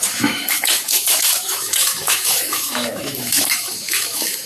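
Mouth sounds of people eating spicy fried chicken lollipops by hand: chewing and lip-smacking, an irregular run of short sharp smacks and clicks, several a second.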